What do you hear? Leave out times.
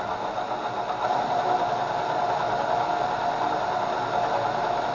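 Power drill running steadily with its twist bit boring into a rusted steel screw head, to make a pilot hole for a spiral screw extractor.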